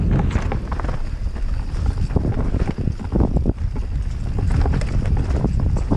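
Wind buffeting the microphone while a mountain bike is ridden down rough trail, with a steady low rumble and frequent sharp rattles and knocks from the bike over the ground.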